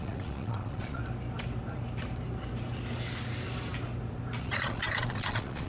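Steady low hum of a restaurant dining room, with a short hiss about two and a half seconds in and a brief clatter of tableware, several sharp clicks and knocks, about four and a half seconds in.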